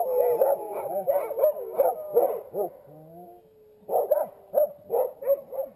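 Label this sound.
dogs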